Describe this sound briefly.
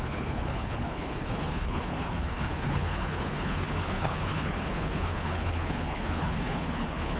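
Steady low rumble of city road traffic.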